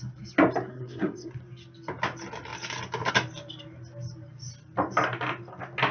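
A deck of tarot cards being shuffled by hand: short bursts of card edges clattering together. The longest run comes a little after two seconds in, and another near the end.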